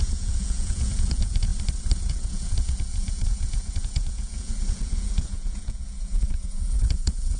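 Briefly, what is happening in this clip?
Racing kart at speed heard from an onboard camera.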